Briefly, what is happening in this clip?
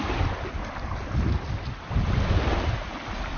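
Small, gentle Baltic Sea waves lapping and washing up a sandy shore.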